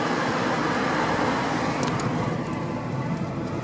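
Steady road and tyre noise of a car driving, heard from the moving car, with a brief click about two seconds in.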